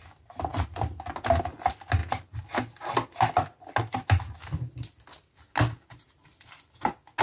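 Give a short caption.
Screwdriver backing small screws out of an Anko soundbar's plastic casing.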